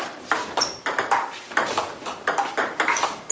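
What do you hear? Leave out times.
Table tennis rally: the ball clicking sharply off the bats and the table in a quick, irregular run of hits.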